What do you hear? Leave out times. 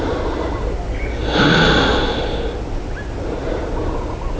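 A person breathing audibly through the nose while holding a yoga stretch.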